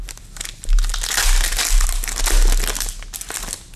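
Trading cards being handled and flipped through by hand, a run of crinkly rustles and small clicks from about a second in until near the end.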